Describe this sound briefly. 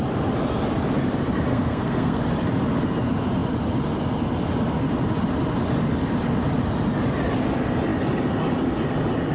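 Strong wind buffeting the vehicle, heard from inside the cabin as a steady, loud, low rushing noise.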